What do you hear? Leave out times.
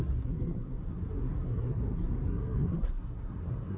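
Renault Twingo I's 1.2-litre four-cylinder petrol engine and tyres on the move, heard from inside the cabin: a steady low rumble of engine and road noise, with no revving up or down.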